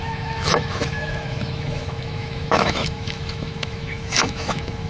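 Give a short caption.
A large knife cutting pineapple on a wooden chopping board.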